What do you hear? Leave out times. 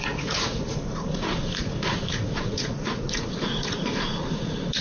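Close-up crunching and chewing of tortilla chips loaded with taco salad: a steady run of crisp crunches.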